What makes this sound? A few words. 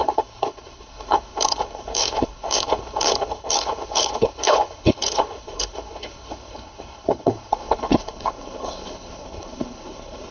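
ratchet wrench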